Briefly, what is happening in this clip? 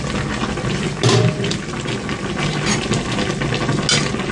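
Pot of paksiw na tulingan, fish in vinegar broth, bubbling and sizzling at a simmer.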